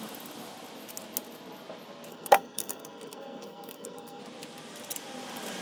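Small metal clinks as bolts, nuts and the firewood rack's metal brackets and tubes are handled and fitted together. A few light clicks, and one sharp clink about two and a half seconds in that rings briefly.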